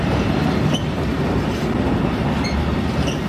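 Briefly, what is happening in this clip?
Empty freight wagons with upright stanchions, timber-carrying flat wagons, rolling past on the rails: a steady rumble of wheels on track with clickety-clack and occasional brief high squeaks.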